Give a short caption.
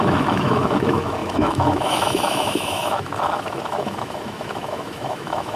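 Scuba diver breathing underwater through a regulator.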